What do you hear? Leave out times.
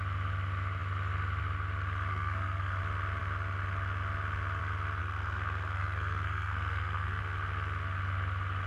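Powered paraglider's paramotor engine and propeller running steadily in flight, an even loud drone with a strong low hum.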